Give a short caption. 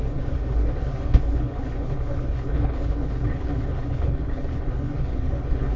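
Steady low mechanical rumble and hum of a basement sump pump motor running, carried up through the floor joist that its discharge pipe runs along. A few faint short scrapes of a safety razor sit on top.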